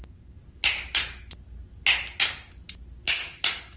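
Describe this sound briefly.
Click-type torque wrench, set to 110 inch-pounds, clicking as each bolt reaches its set torque.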